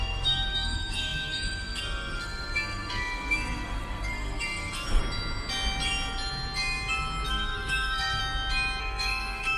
cologne, glockengasse, 4711 gebäude, glockenspiel
traditionelles glockenspiel und verkehrsgeräusche am 4711 gebäude, früher nachmittag
soundmap köln/ nrw
project: social ambiences/ listen to the people - in & outdoor nearfield recordings